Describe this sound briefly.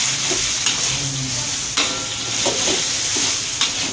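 Diced chicken frying in oil in a wok with a steady sizzle. A metal spatula stirs and scrapes it, clinking against the wok now and then.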